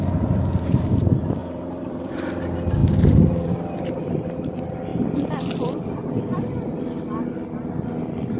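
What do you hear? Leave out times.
A steady engine drone with gusts of wind buffeting the phone's microphone.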